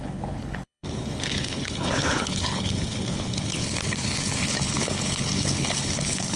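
A whitebait and egg fritter sizzling and crackling in a frying pan on a portable gas stove, with many sharp little pops and clicks. A low steady hum comes first, and the sizzling starts after a brief break about half a second in.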